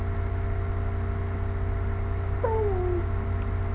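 Domestic tabby cat giving one short meow that falls in pitch, about two-thirds of the way in, over a steady low hum.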